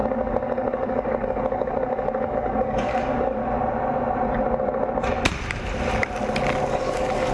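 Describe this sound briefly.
Tank engine running with a steady drone.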